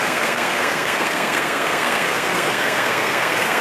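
Shallow rocky river running, a steady even rush of water.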